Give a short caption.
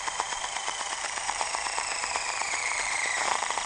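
Cobra DVC-910 camcorder's own recording noise.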